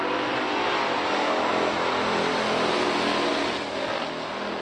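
Two V8 muscle cars, a 1971 Plymouth Cuda with a 440 six-barrel and a 1968 Chevy Nova SS with a 396, accelerating at full throttle side by side down a drag strip. The engine noise is loud and dense, and dips a little about four seconds in.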